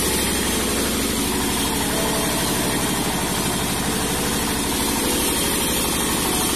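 Single-cylinder diesel engine of a wheeled three-phase generator set running steadily with a rapid, even chugging, powering a wood planer whose motor and cutterhead spin along with it.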